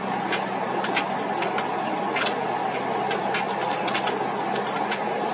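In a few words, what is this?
ambience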